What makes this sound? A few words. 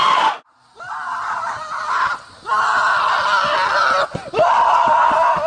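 person screaming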